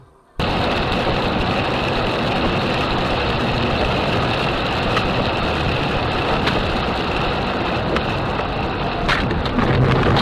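Heard inside a car driving through heavy rain, a loud, steady roar of tyre and rain noise overloads the dashcam's microphone. It starts and stops abruptly, and a few sharp knocks come near the end.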